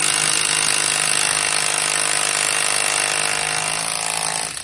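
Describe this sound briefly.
Milwaukee M12 Fuel stubby 3/8-inch brushless cordless impact wrench hammering steadily on a bolt torqued to 200 ft-lb, breaking it loose and taking it off.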